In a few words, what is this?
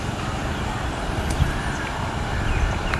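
golf club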